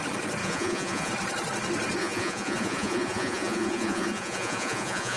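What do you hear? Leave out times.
Metal lathe running steadily, its motor and headstock drive giving a constant hum with several steady tones while it turns a metal blank.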